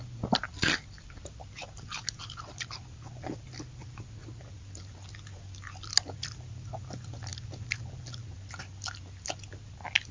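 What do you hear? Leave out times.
Close-miked crunching and chewing of crispy fried tilapia: irregular sharp crunches and bites scattered throughout, over a steady low hum.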